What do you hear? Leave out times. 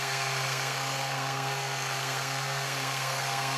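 Ryobi cordless detail sander running steadily on oak trim, a constant motor hum with a buzzing sanding noise.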